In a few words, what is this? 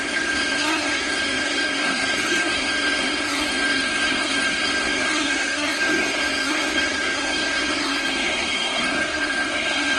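CNC router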